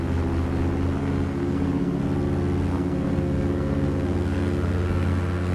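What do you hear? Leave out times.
Paramotor engine and propeller on the pilot's back.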